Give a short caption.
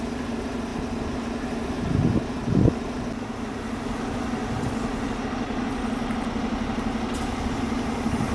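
A large road or rail vehicle's engine running steadily.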